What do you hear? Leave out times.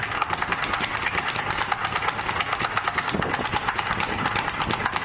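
Speed bag punched in a fast, unbroken rhythm, the bag rebounding off a round wooden rebound board in a steady drumroll of sharp thuds.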